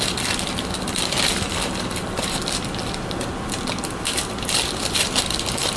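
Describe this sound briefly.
Light clicks, taps and rustling from hands handling the small metal and plastic parts of a rebuildable tank atomizer.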